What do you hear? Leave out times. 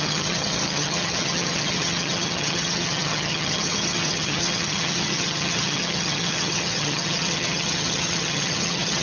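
Piston engines of light propeller aircraft idling steadily on the ground, a loud, even hum that does not rise or fall.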